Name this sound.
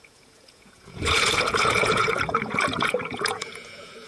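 scuba bubbles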